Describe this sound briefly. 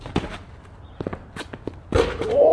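Basketball bouncing on a concrete court in irregular sharp thuds as a player dribbles.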